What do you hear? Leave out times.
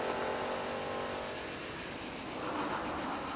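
Cicadas buzzing in a steady, high, unbroken chorus. Underneath, a low humming tone comes and goes.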